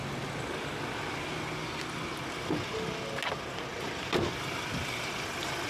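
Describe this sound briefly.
Ford Ranger Raptor's 2.0-litre bi-turbo diesel idling steadily, with a few sharp knocks over it.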